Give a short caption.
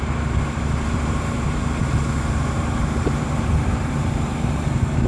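Water tanker truck's engine running steadily as the truck creeps over dirt, spraying water from its front nozzles to keep the dust down: a continuous low rumble.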